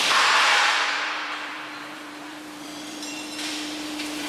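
Kruman CLS6016-NC hydraulic guillotine shear cutting 16 mm steel plate. A loud burst of metallic noise comes as the blade goes through, starting just after the beginning and fading over about a second and a half. Under it runs the machine's steady hydraulic hum.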